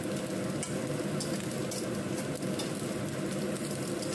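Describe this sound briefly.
Egg-coated slices of sticky rice cake (kue keranjang) shallow-frying in oil in a nonstick pan, with a steady sizzle and fine crackling throughout. Now and then metal tongs tick against the pan as the slices are turned.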